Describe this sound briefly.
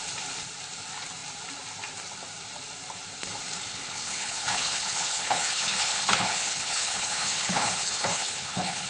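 Vegetable mixture sizzling as it fries in a nonstick kadhai, with a plastic spatula stirring it and scattered clicks and taps of the spatula against the pan.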